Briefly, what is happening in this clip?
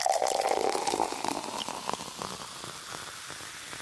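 Crackling, fizzing hiss.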